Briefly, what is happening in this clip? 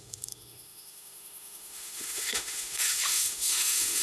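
A few faint clicks of a ladle.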